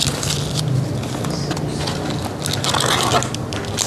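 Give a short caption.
Paper and cardboard packaging of a Pokémon card box being handled: irregular crinkling and rustling with scattered sharp clicks and taps.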